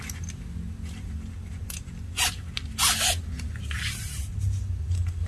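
Nylon paracord being handled and drawn through a small metal shackle buckle, giving a few short scraping, zip-like rustles near the middle, over a low steady hum.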